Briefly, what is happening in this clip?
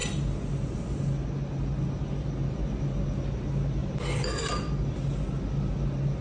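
Metal spoon clinking against a ceramic bowl and a glass baking dish as caramel sauce is scooped and poured.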